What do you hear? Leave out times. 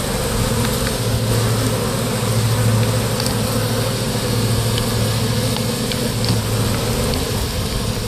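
Swarm of honeybees buzzing steadily as they crowd and fly around a hive entrance hole.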